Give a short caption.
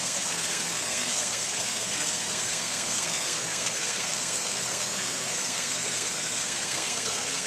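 Tiered fountain: water pouring in a curtain off the rim of a stone basin and splashing into the pool below, a steady, unbroken rush.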